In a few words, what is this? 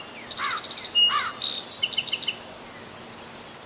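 rooster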